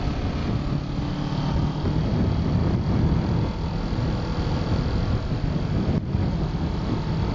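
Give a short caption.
Kawasaki Ninja 650's parallel-twin engine running under way, heard over wind rush.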